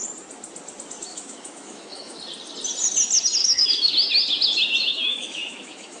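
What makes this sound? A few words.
birds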